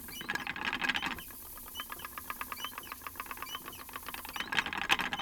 London Borough of Tower Hamlets, Greater London, UK - Rachael's squeaky wheel
Not sure about exact date or time but it was during May 2008 when I visited Rachael in her shop - Prick Your Finger - and recorded both her squeaky ballwinder (for winding balls of yarn) and her spinning wheel. This is the wheel.
5 May 2008, 13:00